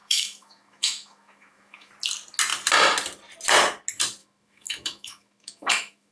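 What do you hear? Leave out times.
Close-up eating sounds: wet squelching and smacking as rice and dal are mixed and eaten by hand, with chewing and lip smacks in quick, irregular clicks.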